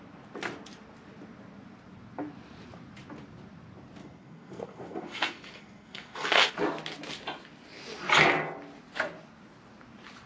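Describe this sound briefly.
Scattered metal clanks, knocks and rattles of an aluminum diamond plate sheet being shifted and clamped in a manual sheet-metal brake.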